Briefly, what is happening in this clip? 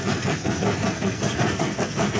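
Engine of a CCPG500 rail track-laying machine running steadily with a fast, even throb as it works along the new track.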